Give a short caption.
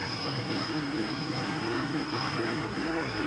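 Fendt 820 tractor working hard to drive a trailed JF 1100 forage harvester that is chopping grass and blowing it into a trailer running alongside, with a steady high whine from the machinery over the engine.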